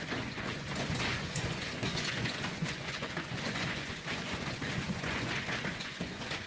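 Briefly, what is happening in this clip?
Hailstones hitting the office's large glass windows: a dense, continuous clatter of countless small impacts that swells and eases in waves.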